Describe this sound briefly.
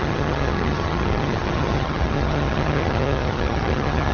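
Ship's engine-room machinery running: a loud, steady din with a low hum and a thin, high steady whine over it.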